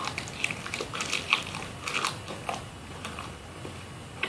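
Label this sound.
handling noise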